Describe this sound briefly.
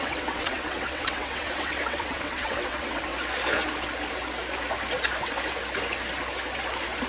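Shallow stream running steadily over rocks, with scattered short clicks standing out here and there.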